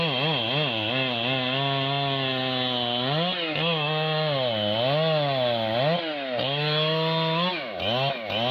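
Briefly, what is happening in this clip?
Large two-stroke chainsaw cutting through a thick hardwood log.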